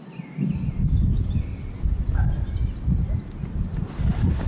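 Wind buffeting the microphone in uneven gusts from about a second in, with small birds chirping faintly behind it.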